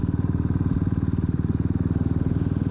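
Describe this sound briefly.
Motorcycle engine running while riding, a loud steady low drone.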